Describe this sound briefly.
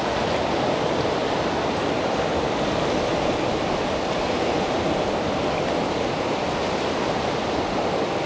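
River water rushing through nearby whitewater rapids: a steady, even rush with no let-up.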